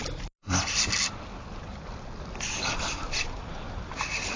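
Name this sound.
water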